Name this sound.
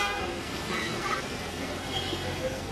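vehicle horn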